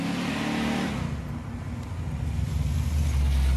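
Straight-piped LS V8 in a Holden VS Commodore running as the car drives up, its engine pitch rising and then dropping. From about three seconds in it idles loudly and low, close by.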